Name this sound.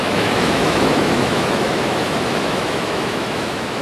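ocean waves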